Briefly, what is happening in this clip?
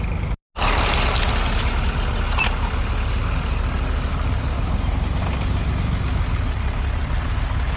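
Massey Ferguson 135's 2.5-litre three-cylinder diesel engine running steadily under load while pulling a two-furrow reversible plough.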